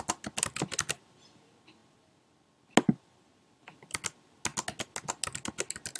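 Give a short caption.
Typing on a computer keyboard.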